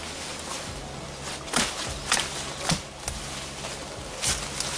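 Hatchet chopping at a thin sapling stem: three sharp blows about half a second apart, then a few lighter knocks near the end.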